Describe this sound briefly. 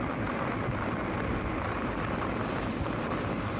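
Steady wind rush over the microphone and road noise from a motorcycle riding at speed.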